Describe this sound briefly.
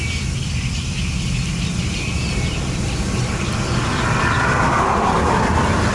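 Road traffic.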